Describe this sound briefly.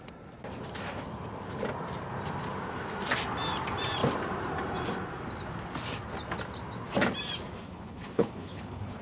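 Scattered clicks and knocks of hand tools and plastic trim as a Chevy Suburban's front bumper and grille are unbolted and worked loose, with birds chirping in the background.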